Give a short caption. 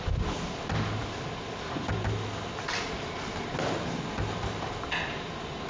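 Computer mouse buttons clicking irregularly, about a dozen sharp clicks, with the mouse handled on the desk in between.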